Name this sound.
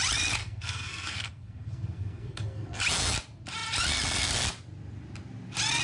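impact driver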